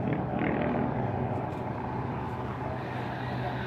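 Steady low engine drone of distant motor noise, with no clear rises or breaks.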